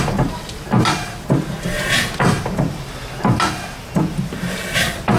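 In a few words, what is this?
stationary engine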